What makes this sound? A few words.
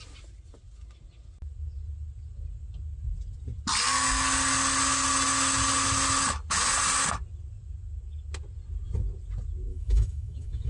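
actuator motor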